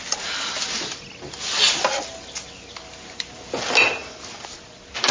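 A refrigerator door is handled and a plastic-wrapped package is taken out: rustling and a few knocks, the loudest a full thud a little over four and a half seconds in.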